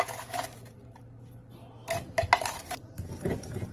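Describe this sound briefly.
Scattered light clicks and knocks of small hard objects being handled, over a steady low hum.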